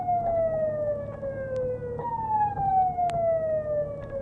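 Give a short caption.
Fire engine siren heard from inside the moving vehicle, with a steady engine drone underneath.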